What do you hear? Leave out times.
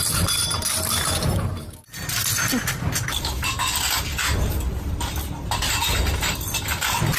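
Steel wire coil springs jangling and clinking as they are handled in bulk and dropped into empty metal oil-filter canisters: a dense, irregular rattle of metal on metal.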